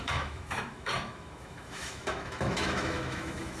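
Oven door pulled open and a metal rimmed baking sheet slid out over the oven rack: a series of clunks and metal clatters, with a low hum in the second half.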